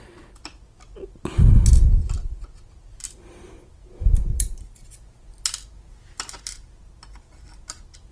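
Tweezers and small lock pins clicking and tapping as a brass padlock cylinder is handled on a plug follower over a pin tray. Two dull thumps stand out, about one and four seconds in.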